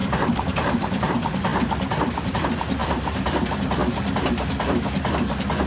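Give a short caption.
1950 Ruston Hornsby 35 HP diesel engine running steadily at close range, its moving parts making a fast, even mechanical clatter.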